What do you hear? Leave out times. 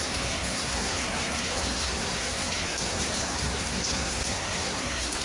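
Heavy rain falling steadily on a wet concrete path and grass, with many separate drop hits heard through an even hiss.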